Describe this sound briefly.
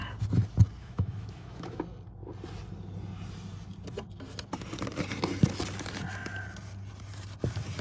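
Clear plastic rustling and crinkling, with scrapes and small clicks, as hands work around the truck's fuse panel, over a faint steady hum.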